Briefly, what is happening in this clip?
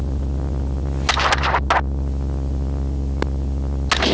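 A series of suppressed rifle shots fired from a helicopter, about nine in irregular groups of two to four, over the steady drone of the Robinson R44 helicopter's engine and rotor.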